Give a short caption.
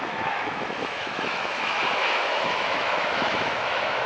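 Jet engines of a British Airways Airbus A321-231 (IAE V2500 turbofans) on the landing rollout.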